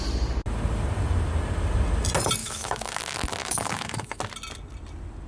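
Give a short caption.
A car tyre rolling over and crushing brittle objects: a low, steady rumble from the car.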